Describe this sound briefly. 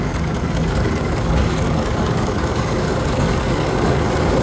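Honey-extraction line machinery running, its motors and a screw auger moving wax cappings.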